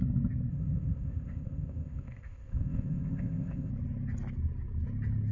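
Nissan 370Z Nismo's 3.7-litre V6 idling steadily, heard from behind at its twin exhaust tips.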